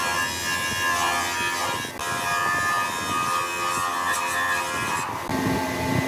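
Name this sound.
bench grinder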